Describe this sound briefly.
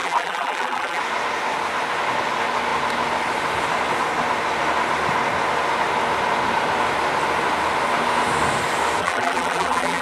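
Steam locomotive No 85 Merlin, a three-cylinder compound 4-4-0, moving slowly at close range.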